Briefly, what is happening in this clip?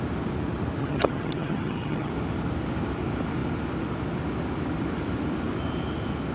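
Steady low rumble of a ship's diesel engines running during a docking manoeuvre.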